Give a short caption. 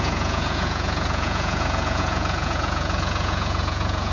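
Swaraj 855 tractor's three-cylinder diesel engine running steadily as the tractor works through mud.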